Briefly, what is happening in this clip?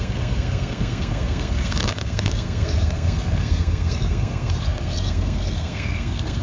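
Steady low rumble of outdoor background noise.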